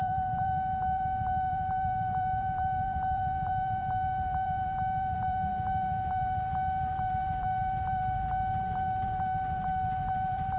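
Railroad crossing warning alarm sounding while the boom barrier is down: one steady high tone with a faint click about twice a second, over the low rumble of waiting motorcycles.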